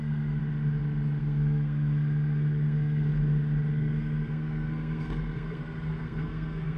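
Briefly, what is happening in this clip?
Plow truck's Detroit Diesel engine running under load.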